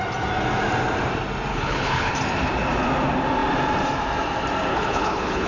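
Film battle soundtrack: a loud, steady, dense din with drawn-out wailing tones laid over it.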